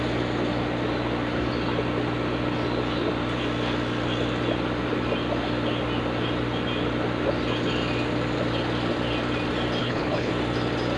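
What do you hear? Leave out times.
Steady low hum with an even hiss beneath it, typical of an aquarium air pump running a sponge filter.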